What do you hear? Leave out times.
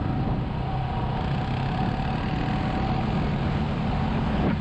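Quad bike engine running under way, with wind rushing over the helmet-mounted microphone.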